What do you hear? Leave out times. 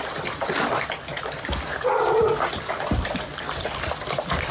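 A litter of Entlebucher Sennenhund puppies eating together from a plastic multi-bowl feeder: continuous lapping, chewing and small clicks of muzzles and teeth against the bowls.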